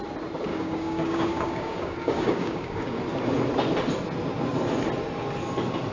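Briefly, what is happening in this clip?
Enshu Railway 1000-series electric train running, heard from inside the front of the car: a faint whine that climbs slowly in pitch as the train gathers speed, over steady wheel rumble and scattered clicks of the wheels over rail joints.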